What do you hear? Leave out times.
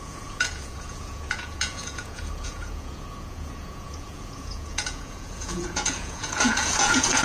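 African grey parrot pecking at and shoving an air-freshener aerosol can across a marble floor. Scattered sharp taps and clinks of beak and can on the stone.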